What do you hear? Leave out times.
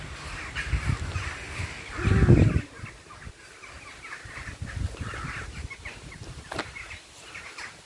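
Waterfowl calling.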